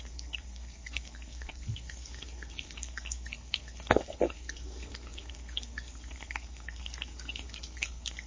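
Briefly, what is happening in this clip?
Cat lapping water from a stainless steel bowl: a steady run of small, faint wet clicks, with a few louder ones.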